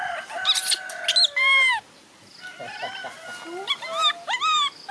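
Baby macaque crying: high drawn-out whining calls, then a string of short cries that rise and fall in pitch near the end.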